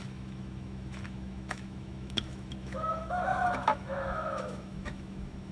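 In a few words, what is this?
digging tool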